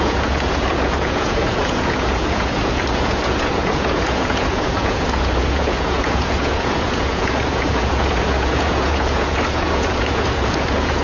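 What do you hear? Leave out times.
Steady rain falling: an even hiss with scattered drop ticks.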